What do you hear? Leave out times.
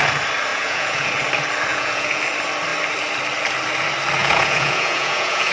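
Electric hand mixer running steadily at full speed, its twin beaters whipping eggs and vanilla essence in a plastic bowl until pale and frothy.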